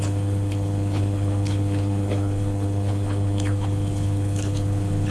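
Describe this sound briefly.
Biting and chewing a soft, filled steamed bao bun.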